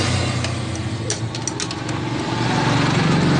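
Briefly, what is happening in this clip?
A motor vehicle engine running.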